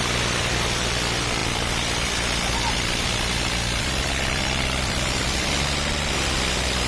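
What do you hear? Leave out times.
Diesel tractor engine running hard under heavy load as it drags a loaded trailer through soft soil, its pitch dipping and rising several times as the load and throttle change.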